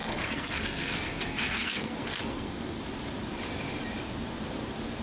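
Soft rustling and a few light clicks of paper craft pieces being handled by hand, mostly in the first half, then quiet.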